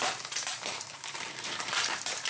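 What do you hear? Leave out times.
Turkey fillet slices frying in butter in a non-stick pan, a dense crackle and spatter of fine pops. Over it, a clear plastic egg carton crackles as it is handled.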